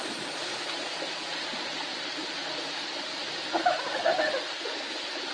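Small waterfall splashing steadily into a rocky pool, an even rush of falling water. About three and a half seconds in, a person's voice calls out briefly over it.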